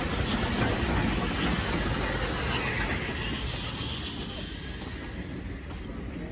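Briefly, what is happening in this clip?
Steam train hauled by 2-8-0 steam locomotive 3716 passing, its wheels clicking over the rail joints. It is loudest.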